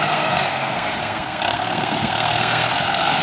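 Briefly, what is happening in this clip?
Kubota M9540 tractor's four-cylinder diesel engine running steadily as the front blade pushes dirt, its note dipping briefly a few times as the load and throttle change.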